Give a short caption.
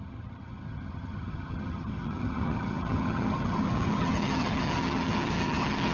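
Tobu 9050 series electric commuter train approaching, its running noise growing steadily louder as it nears.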